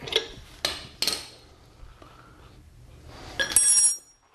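Hand wrench clinking against the swing-axle spring plate bolts of a VW dune buggy as they are snugged up: three sharp metal clinks about half a second apart, then a louder steel clang that rings briefly near the end.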